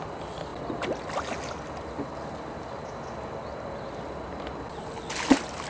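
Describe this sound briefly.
A hooked carp splashing at the water's surface as it is played in toward the landing net: a few short splashes.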